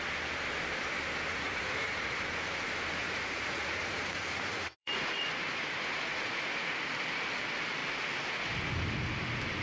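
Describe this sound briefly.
Heavy rain pouring steadily onto a road and roofs, a dense unbroken hiss.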